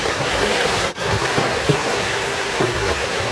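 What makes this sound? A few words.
sea waves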